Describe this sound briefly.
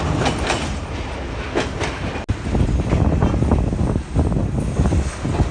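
Sri Lanka Railways passenger trains running past close by: a steady rail rumble with the clickety-clack of wheels over rail joints, changing abruptly a few times between clips.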